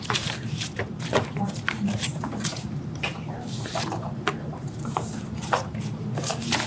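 Irregular small clicks and rustles, as of objects being handled on a table, with low murmured voices.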